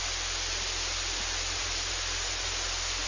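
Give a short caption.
Loud, steady static: an even hiss across the whole range over a low electrical hum, unchanging throughout, with no distinct sound of the dogs.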